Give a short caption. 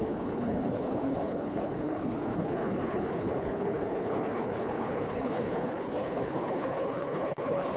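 Hamburg U-Bahn electric train accelerating away: its traction motors give a whine that climbs steadily in pitch, over the rumble of the wheels on the rails.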